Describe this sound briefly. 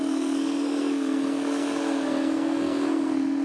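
Twin-turbo V16 engine of a Mack truck held at high revs through a tyre-smoking burnout: a loud, steady engine tone whose pitch wavers slightly as the rear tyres spin.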